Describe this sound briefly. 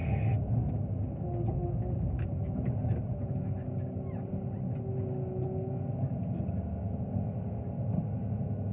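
Wheel loader's diesel engine running steadily, heard from inside the cab, with whining tones that waver up and down in pitch as the loader works.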